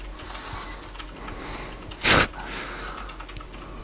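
Mostly quiet, with faint scattered clicks of typing on a computer keyboard and one short, louder puff of noise a little over two seconds in.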